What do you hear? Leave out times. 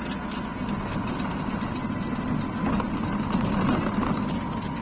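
Steady rumble and road noise of a vehicle moving along a rough paved road, with small ticks from the surface throughout.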